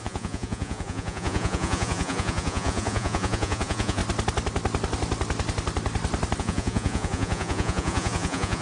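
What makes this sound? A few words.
helicopter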